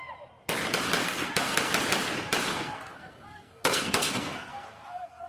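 Gunshots fired into the air by police: three loud cracks about a second apart, then two more in quick succession, each with a long echoing tail.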